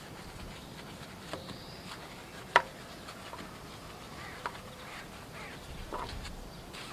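A few sharp clicks and taps over a faint steady hiss, the loudest a little under three seconds in.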